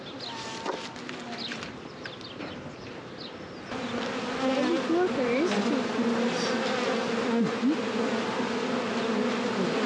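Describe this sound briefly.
A swarm of honeybees clustered on and around a catch box, buzzing in a steady drone of many wings.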